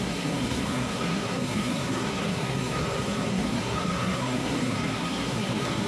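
A vehicle backup alarm beeping, one steady high beep about once a second, starting about half a second in, over a constant low rumble of city noise.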